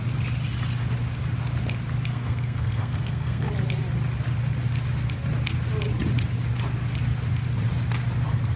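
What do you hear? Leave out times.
Hoofbeats of an Arabian horse trotting on soft arena footing, heard as faint scattered thuds over a steady low hum.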